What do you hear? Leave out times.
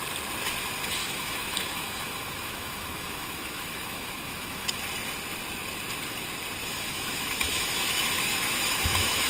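Whitewater rapids rushing around a kayak, with paddle strokes splashing.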